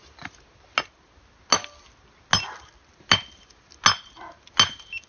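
A steel mason's hammer striking a limestone rock: two light taps, then seven hard, evenly spaced blows about three-quarters of a second apart, each with a short metallic ring.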